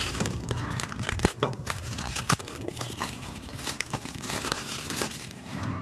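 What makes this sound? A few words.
plastic wrap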